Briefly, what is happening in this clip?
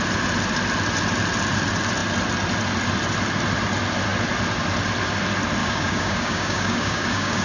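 Yeast donut rings frying in hot oil in a pan: a steady sizzle and bubbling of the oil around the dough, under a steady low hum.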